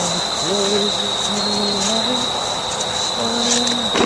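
Steady, high-pitched insect trilling, typical of crickets, running without a break. Under it, a faint low pitched sound comes and goes in short stretches.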